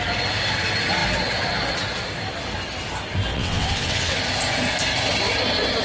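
Steady din of vehicle engines with indistinct background voices, and a brief high squeal about two seconds in.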